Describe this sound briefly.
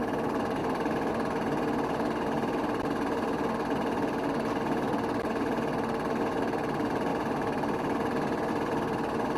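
A steady, unchanging hum with hiss.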